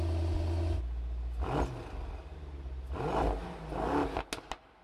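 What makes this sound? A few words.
car exhaust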